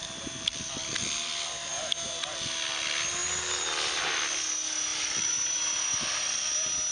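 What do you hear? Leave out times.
Align T-Rex 550e electric RC helicopter in flight: a steady high-pitched motor and rotor whine whose pitch shifts slightly as it manoeuvres.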